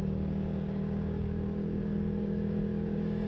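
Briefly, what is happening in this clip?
Motorcycle engine running while riding at speed.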